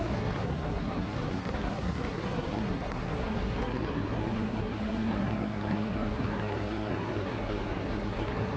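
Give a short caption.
A drone's motors and propellers running steadily in flight, heard from up close on board as a loud hum that wavers slightly in pitch. Wind noise buffets the microphone.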